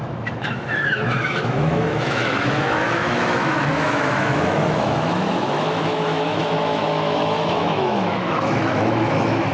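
A BMW sedan and a second car launching side by side down a drag strip, their engines revving hard and climbing in pitch through several upshifts. There is a brief high squeal about a second in.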